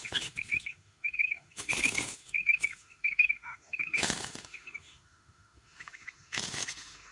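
A live quail held in the hand beating its wings in four or five short bursts, about two seconds apart, over steady quick chirping of birds.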